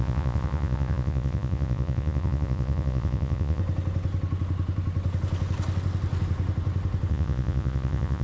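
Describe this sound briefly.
Yamaha R15M's single-cylinder engine idling steadily while the bike stands still, with other vehicles passing close by a few times.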